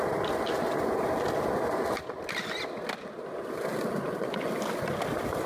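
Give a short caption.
Skateboard wheels rolling steadily over smooth stone paving, broken by sharp clacks and knocks of tail pops and landings.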